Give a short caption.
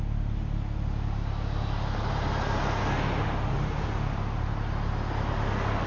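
Car engine running low and steady with road noise.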